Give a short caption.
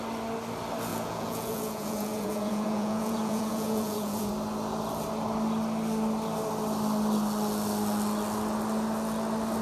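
Greenworks 60V cordless self-propelled lawn mower running at a steady speed, its electric motor spinning a stacked cross-blade (X-blade) as it cuts grass: a steady electric hum with blade whoosh.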